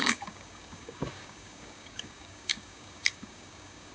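A short, quiet sip of energy drink from an aluminium can right at the start, then a few faint mouth clicks as it is tasted.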